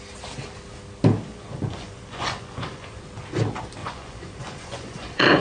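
Wooden furniture parts knocking together as a ladder-like side frame of a curio shelf is set and fitted onto a wooden box section: about five knocks, one sharp about a second in and the loudest near the end.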